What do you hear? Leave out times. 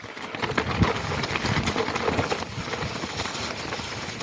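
Mountain bike rolling fast down a rocky, leaf-strewn trail: a steady rush of tyres over loose stones and leaves, broken by frequent knocks and rattles as the bike hits rocks.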